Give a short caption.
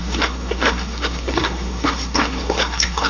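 A person chewing a mouthful of air-fried chicken drumstick close to the microphone.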